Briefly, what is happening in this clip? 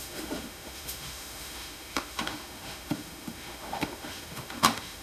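Irregular taps, knocks and rustles of hands handling a cardboard spin-art box.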